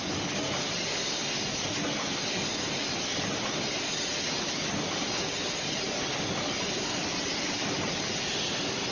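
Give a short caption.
Factory machinery making hinges, including metal-stamping presses, running together as a loud, steady din of metallic clatter and hiss.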